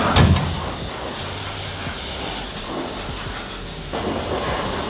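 High-pressure hose spraying water onto a ute's body, a steady hiss that gets louder about four seconds in.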